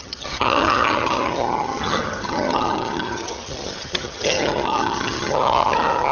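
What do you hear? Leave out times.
Domestic pigs screaming loudly and almost without pause in a pig barn, with grunting.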